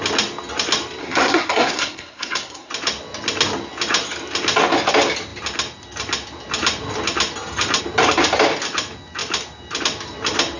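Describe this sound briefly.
Homemade automatic revolver-cylinder cigarette-making machine running while it makes filter cigarettes.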